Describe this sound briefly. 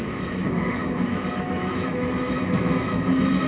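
Low, steady droning rumble from a film soundtrack played through a TV's speakers, growing slowly louder.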